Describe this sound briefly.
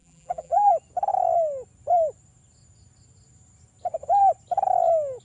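Spotted dove cooing.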